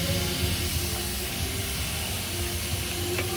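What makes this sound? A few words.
workshop noise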